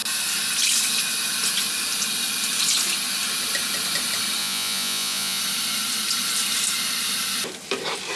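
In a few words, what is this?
kitchen tap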